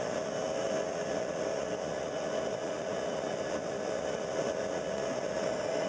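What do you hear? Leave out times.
Steady jet engine and airflow noise inside an airliner cabin while climbing out after takeoff, with a constant humming tone over the rush of air.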